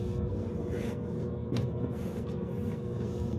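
Washing machine running with a steady hum, and a single sharp knock about one and a half seconds in.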